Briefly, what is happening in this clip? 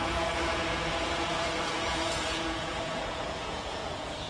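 Class 395 Javelin electric multiple unit passing fast through the station without stopping.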